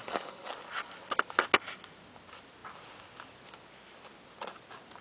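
Scattered small crunches and clicks of gravel under a puppy walking and settling on it, with a quick cluster of louder crunches about a second in.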